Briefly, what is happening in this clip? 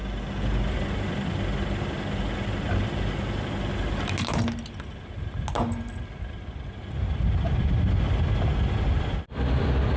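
Car tyre rolling slowly over plastic toys, cracking and crunching them, over the steady low rumble of the car's engine.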